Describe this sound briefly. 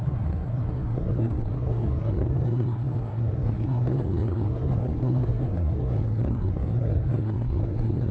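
Wind buffeting an outdoor webcam microphone.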